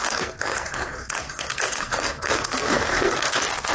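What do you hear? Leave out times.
Plastic courier mailer bag crinkling and crackling as hands handle it.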